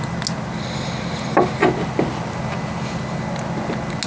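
A few light clicks and taps of small parts being handled, a machine screw, a CPVC plastic cap and a steel-rimmed cup magnet, as they are fitted together, over near silence. The loudest tap comes about one and a half seconds in.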